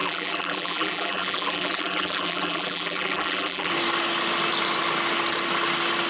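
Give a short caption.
Electric hand mixer running at one steady speed, its beaters whisking eggs and sugar into a foam.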